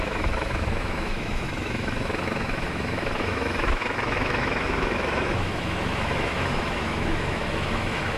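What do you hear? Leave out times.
Helicopter rotor and engine noise, a steady, continuous din.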